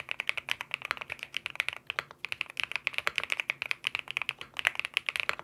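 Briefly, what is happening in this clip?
Fast, continuous typing on a Qwertykeys QK80 mechanical keyboard with lubed Bsun Raw linear switches, PBT keycaps, a polycarbonate plate and foam-filled case. A single click comes first.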